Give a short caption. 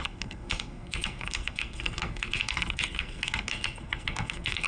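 Continuous fast typing on a Geonworks Frog mechanical keyboard with an aluminum plate and lubed linear switches (Cream POM stems in Cherry Black Retool nylon housings): a dense stream of keystrokes.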